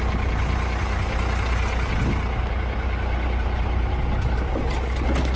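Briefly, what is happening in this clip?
A large swamp buggy's engine running as the buggy drives over marshy ground, a steady low note that steps up or down a few times.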